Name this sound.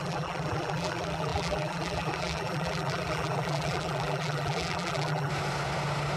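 engine drone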